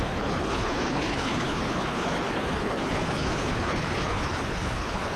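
Ocean surf surging and washing over a rock ledge, a steady loud rush of water, with wind rumbling on the microphone.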